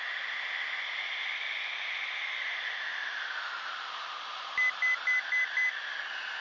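Cessna 172's engine and propeller running steadily in cruise, heard as a hiss-like drone through the headset intercom feed. About four and a half seconds in, a quick run of five short, high beeps sounds over it.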